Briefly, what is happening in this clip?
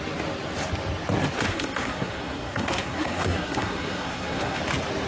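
Hard plastic parts of a Sony Vaio laptop's case clicking and knocking as they are handled and lifted apart during disassembly.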